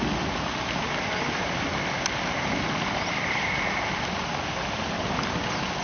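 Steady rushing noise of wind and water, with one faint click a little over two seconds in.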